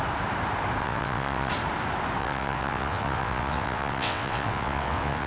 Gravias, Ag. Paraskevi, Greece - facing Ymittos mountain from ACG Deree
recorded with zoom h4n
Περιφέρεια Αττικής, Αποκεντρωμένη Διοίκηση Αττικής, Ελλάς